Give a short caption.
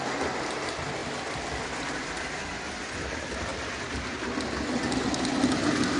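0 gauge tinplate model trains running on metal track: a steady rattling running noise with fine clicks of wheels over the rails.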